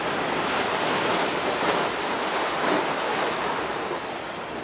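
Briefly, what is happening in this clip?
Sea waves washing on the shore.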